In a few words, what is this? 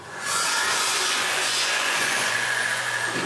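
blowtorch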